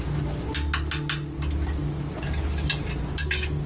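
Metal spoon stirring sauce in a small ceramic bowl, with a string of sharp clinks as it knocks against the rim and sides, over a low pulsing hum.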